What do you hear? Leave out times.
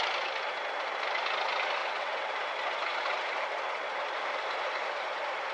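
Push-pull passenger train passing: a line of Mk2 coaches propelled by a Class 37 diesel locomotive working at the rear, a steady rumble throughout.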